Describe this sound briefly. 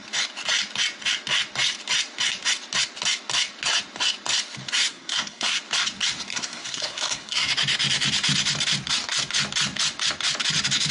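Hand-sanding a carved wooden knife handle with a folded piece of sandpaper.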